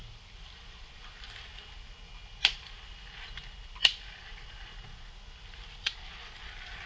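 Radio-controlled scale crawler truck creeping over sticks and roots: a few sharp clicks or cracks, the loudest about two and a half and four seconds in, over a faint steady hiss.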